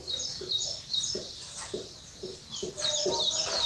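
Small birds chirping over and over in short, falling, high notes, louder about three seconds in. Beneath them are short squeaks of a marker stroking across a whiteboard.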